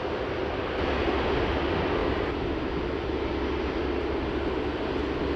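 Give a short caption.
Airbus A380-841's Rolls-Royce Trent 970 jet engines running at low taxi power.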